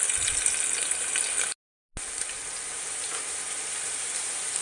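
Sliced onions sizzling and crackling in hot oil in an aluminium pressure cooker. The sound cuts out for a moment about two seconds in, then comes back a little louder and settles to a steady sizzle.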